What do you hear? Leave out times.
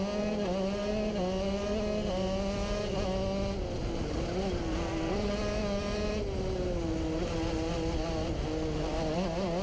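Racing kart engine heard on board, at the driver's seat, its revs rising and falling over and over as the kart is driven around the track.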